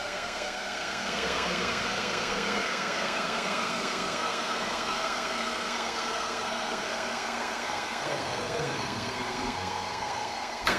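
Water rushing through the fire-main pipework of a sprinkler pump station after a valve is opened: a steady hiss that grows louder about a second in, as the line fills and pressure builds. A single sharp knock comes near the end.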